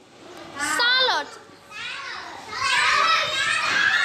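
Young children's voices in a classroom: one high-pitched call about a second in, then many children calling out together from about three seconds in.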